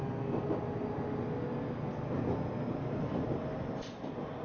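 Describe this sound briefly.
JR Kyushu 813 series electric train's inverter and traction motors whining as it accelerates away from a station.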